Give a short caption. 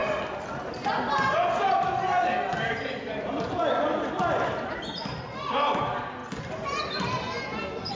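Basketball dribbled on a hardwood gym floor, among shouting voices of players and spectators, all echoing around the gymnasium.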